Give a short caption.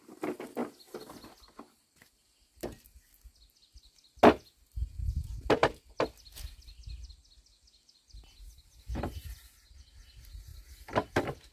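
Hollow bamboo poles being handled, knocking against each other and the frame in a few sharp separate knocks.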